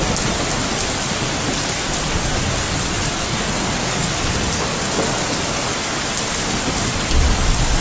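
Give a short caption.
Steady rain with low rolls of thunder that swell up several times.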